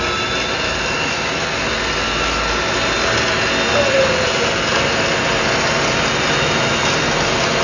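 Usha Janome Dream Stitch electric sewing machine's motor running steadily at speed, driven by the foot controller.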